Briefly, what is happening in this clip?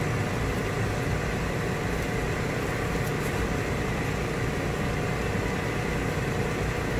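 Steady low mechanical drone with a faint hum in it.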